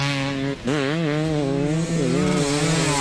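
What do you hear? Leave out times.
A 2018 Husqvarna TE300i fuel-injected 300cc two-stroke enduro bike ridden hard, its engine revving up and down with the throttle and gear changes.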